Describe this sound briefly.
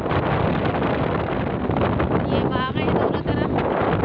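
Wind rushing and buffeting the phone's microphone from a moving vehicle, mixed with road noise.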